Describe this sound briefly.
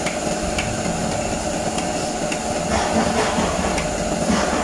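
Light scraping and clicking of a plastic spreader working body filler on a mixing board and onto a car fender, heard over a steady mechanical hum from the workshop.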